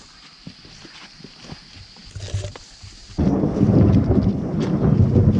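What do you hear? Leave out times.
Steps and rustling along a wet jungle trail.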